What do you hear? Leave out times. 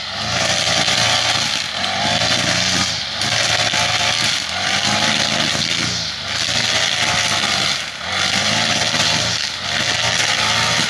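Two-stroke brush cutter running at cutting speed.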